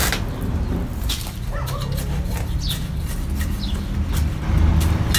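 Gloved hands digging and rustling in the potting soil of a snake plant's pot, with a few faint bird chirps. A loud, low, steady tone comes in just before the end.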